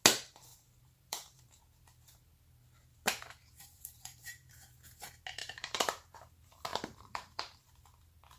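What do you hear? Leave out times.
Small plastic storage case of a diamond grinding bit set handled and its clear plastic lid fitted on: irregular clicks, taps and rustles.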